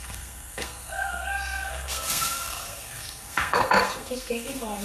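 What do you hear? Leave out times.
Clatter of kitchen dishes and utensils.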